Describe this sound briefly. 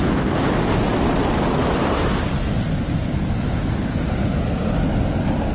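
Steady rushing of surf on a beach with wind buffeting the microphone.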